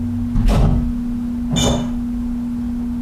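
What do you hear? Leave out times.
A ceramic tea cup being handled and set down: four short knocks and clinks spread through the stretch, two of them ringing briefly, over a steady low hum.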